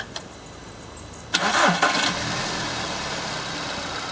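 Two light clicks, then about a second and a half in a Volkswagen 1.6 BLF four-cylinder 16-valve FSI petrol engine starts. It flares briefly on catching, then settles into a steady idle.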